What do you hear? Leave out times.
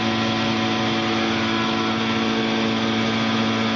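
Challenger II light-sport aircraft's engine and propeller running steadily at an unchanging pitch in cruise flight.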